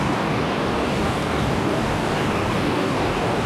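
Elk River Falls, running high and muddy after days of rain, with a steady, unbroken rush of water pouring over the rock ledge.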